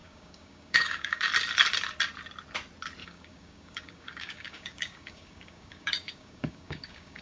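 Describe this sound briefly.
A few clicks as a capsule is loaded.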